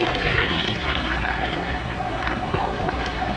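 Distilled water poured faintly into a plastic cup, over a faint steady hum.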